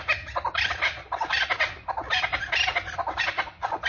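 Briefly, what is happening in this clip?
Chukar partridges calling.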